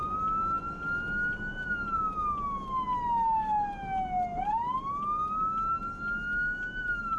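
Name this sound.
siren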